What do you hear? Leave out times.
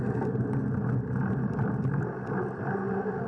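Bicycle ridden at speed on paved streets: a steady hum of tyres and wind on the bike-mounted camera.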